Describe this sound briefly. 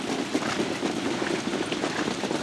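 Trotting horses pulling sulkies in a harness race.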